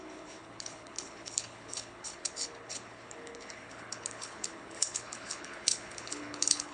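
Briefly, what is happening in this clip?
Small steel parts of a hand-built bicycle rear derailleur clinking and clicking together as they are handled and turned with a spanner: irregular sharp metallic clicks.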